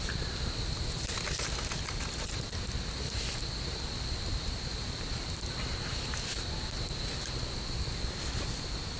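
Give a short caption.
Steady, high-pitched chirring of night insects, holding one pitch throughout, with scattered sharp crackles and pops from a wood campfire.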